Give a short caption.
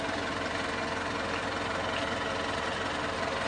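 Heavy truck's diesel engine idling steadily.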